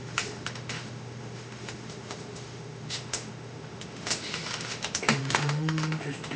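Irregular light clicks and clacks, sparse at first and coming thicker in the second half, like hard plastic objects being handled or keys being pressed. A low steady hum-like tone sounds near the end.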